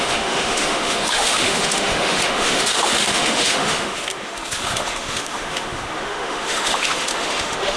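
Flowing river water with scattered splashes and trickles, as water is scooped and poured over the legs while rinsing.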